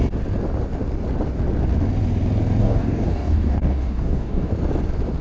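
Harley-Davidson Dyna Street Bob's air-cooled V-twin engine running steadily, heard on board while riding a rough dirt trail, with a deep low rumble under a noisy rattle from the bumpy ground.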